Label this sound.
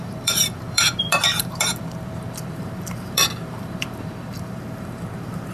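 spoon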